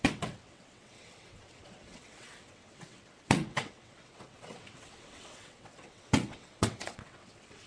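A plastic water bottle tossed and landing on the floor three times, each landing a thud followed quickly by a second knock as it bounces or topples over.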